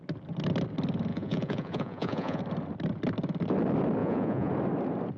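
Motorcycle engines running, a dense rough noise with rapid low pulses and clicks that grows louder about three and a half seconds in, from an old film trailer's soundtrack.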